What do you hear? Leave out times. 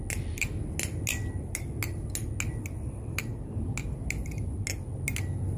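Balisong trainer, a Krake Raken V2 clone with its blade slap fixed, being flipped: a long run of irregular sharp clicks and clacks as the handles and blade swing around and knock together, a few of them much louder. A faint steady high whine sounds throughout.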